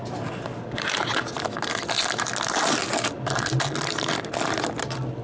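Foil wrapper of a 2013 Tribute baseball card pack being torn open and crinkled in the hands: a run of crackling from about half a second in until about four and a half seconds in.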